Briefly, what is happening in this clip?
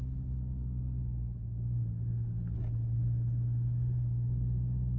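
Car engine and road noise heard from inside the cabin while driving.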